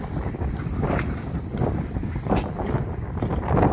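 Wind buffeting the microphone in a steady low rumble, with a few faint thuds of a horse's hooves on turf as it canters past.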